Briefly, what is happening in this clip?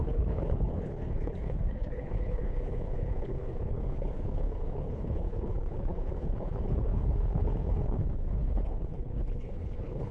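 Racing engine heard onboard at race pace, its pitch climbing and dropping again and again as it accelerates and slows through corners, over a heavy low rumble.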